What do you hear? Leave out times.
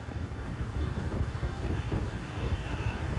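Wind rumbling on the microphone over traffic noise while travelling.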